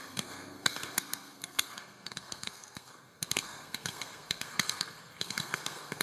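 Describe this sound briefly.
Fireworks crackling: a dense, continuous run of rapid sharp pops from crackle-effect stars and comets.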